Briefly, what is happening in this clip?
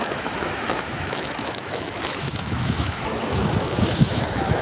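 Wading through shallow seawater over coral rubble and seagrass: water sloshing and rubble crunching underfoot as a steady rough noise.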